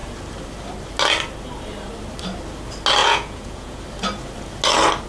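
Metal spoon knocking and scraping against ceramic bowls as crème fraîche is spooned into beaten eggs: about five short clinks, the last two close together near the end.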